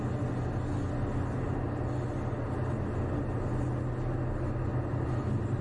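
Steady, loud machinery drone inside a container ship's steel hold, a low hum that never breaks.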